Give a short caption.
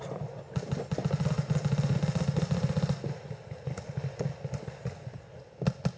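Paintball markers firing, a long series of short popping shots, some in quick strings.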